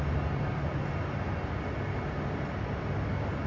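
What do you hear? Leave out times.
A train running steadily: a continuous low hum under an even, constant noise, with no sudden changes.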